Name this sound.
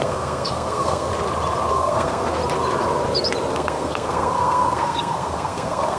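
ambience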